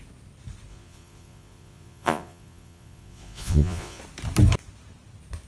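Handling knocks and clicks of a plastic Rubik's cube: a sharp click, then two louder clusters of knocks, and a small tap near the end, as the cube is moved and set down on a hard surface.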